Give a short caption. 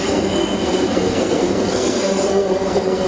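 Tail end of a freight train of covered hopper cars rolling over a steel trestle bridge, its wheels squealing in steady high tones over the rumble of the cars.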